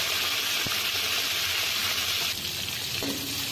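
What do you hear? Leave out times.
Pieces of fish deep-frying in hot oil in a wok, a loud, steady sizzle.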